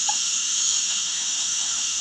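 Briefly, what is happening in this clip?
Steady hiss of onion masala frying in the pan.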